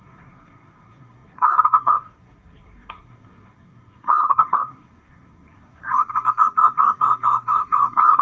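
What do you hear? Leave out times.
Zebra dove (perkutut) cooing.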